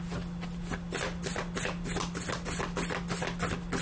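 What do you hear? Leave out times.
A deck of tarot cards being shuffled by hand.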